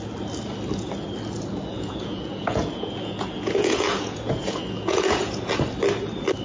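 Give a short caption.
Close-up eating sounds: rice and dal eaten by hand being chewed.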